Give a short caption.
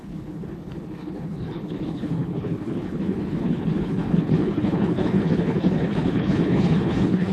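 Steam tank engine and its passenger coaches passing on the line: the rumble and clatter of wheels on the rails.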